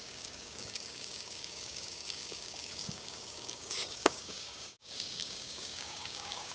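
Radiator being rodded out: a thin rod pushed through the brass core tubes, with water trickling out and light metal clicks, one sharp click about four seconds in. The sound briefly cuts out about five seconds in.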